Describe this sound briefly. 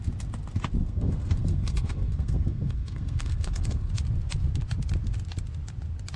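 Wood fire crackling in an earthen fireplace, with frequent sharp, irregular pops over a low rumble.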